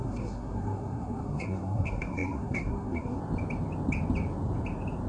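Marker squeaking on a whiteboard while figures are written: a run of many short, quick squeaks starting about one and a half seconds in, over steady low background noise.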